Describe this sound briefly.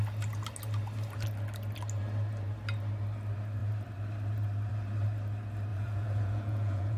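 A saturated solution being stirred with a wooden chopstick in a glass container sitting in a hot-water bath: liquid swishing and bubbling.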